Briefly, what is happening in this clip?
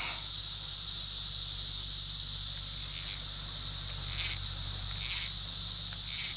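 Steady, high-pitched chorus of summer insects droning without a break.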